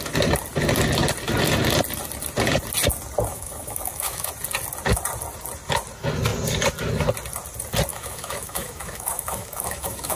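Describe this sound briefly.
Whisk beating runny cake batter in a stainless steel bowl: faint, quick, irregular ticking and swishing.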